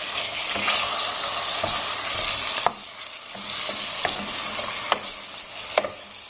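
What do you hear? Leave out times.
Chicken pieces and chopped onion sizzling in hot oil in a stone-coated nonstick pan while being stirred with a wooden spoon, with a few sharp knocks of the spoon against the pan. The sizzle dips briefly several times as the chicken is turned.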